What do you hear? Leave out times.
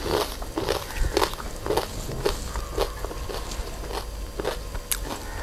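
Close-miked chewing of a mouthful of laphing, with irregular crunches, wet mouth sounds and swallowing. A few sharper crunches stand out.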